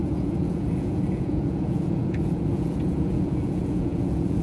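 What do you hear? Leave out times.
Steady low rumble inside a jet airliner's cabin as it taxis, the engines running at taxi power.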